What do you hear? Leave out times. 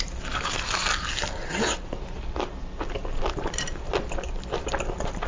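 Close-miked chewing and crunching of a laver-wrapped bite of rice, Spam and kimchi: irregular wet mouth clicks and crunches.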